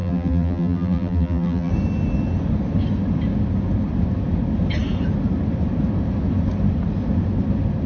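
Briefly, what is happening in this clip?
Steady low roar inside a jet airliner's cabin during the climb after takeoff: engine and airflow noise, even and unchanging.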